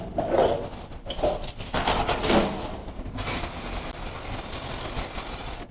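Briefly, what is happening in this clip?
Foam carpet underlay being handled, rustling and scraping against a concrete floor.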